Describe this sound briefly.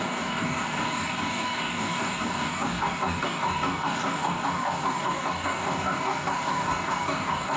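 Diesel injector test bench running with an injector firing under test.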